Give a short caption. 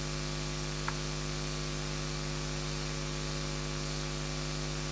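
Steady electrical mains hum with a faint hiss on the sound system, with no speech.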